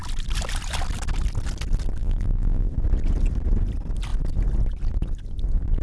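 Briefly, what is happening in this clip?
Wind buffeting the microphone with a heavy rumble, over hands splashing and sloshing in a shallow muddy puddle.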